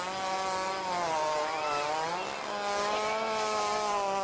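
Chainsaw engine running loudly at a high, steady speed; its pitch dips a little midway and comes back up.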